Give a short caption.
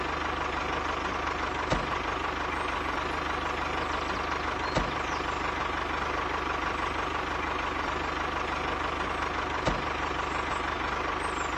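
Diesel tractor engine running steadily, an engine sound laid over the toy tractor's driving.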